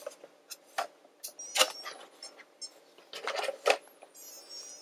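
Light knocks and clicks as a plastic-bodied RC scale crawler is handled and set down on a table, with a faint high squeak near the end.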